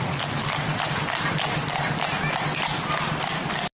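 Hooves of cart-pulling horses clip-clopping at a trot on a tarmac road, many strikes overlapping, over steady street noise. The sound cuts off suddenly near the end.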